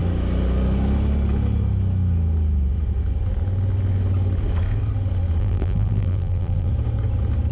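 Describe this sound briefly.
Side-by-side off-road vehicle's engine running loud and close while driving over rough ground.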